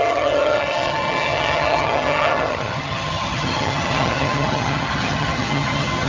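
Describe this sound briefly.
Union Pacific freight locomotive's multi-chime horn sounding two long blasts.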